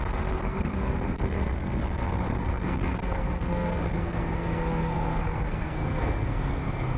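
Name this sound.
motorcycle engine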